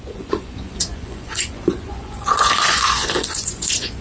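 Biting and chewing crispy fried chicken. A few separate crisp crunches come first, then denser crunching from about halfway through.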